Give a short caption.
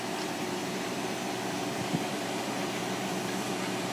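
Steady machine hum with several held low tones.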